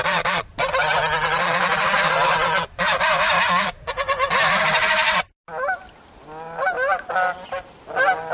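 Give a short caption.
A flock of geese honking.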